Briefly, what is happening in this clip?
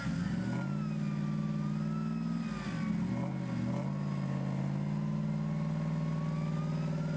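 Off-road 4x4 truck's engine held at high revs under load as it climbs a muddy slope on its winch line, the revs dipping and picking up again several times, with a fainter wavering whine above it.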